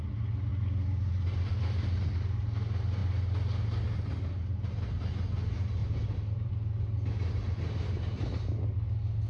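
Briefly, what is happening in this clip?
Freight train passing: the diesel locomotives' steady engine rumble.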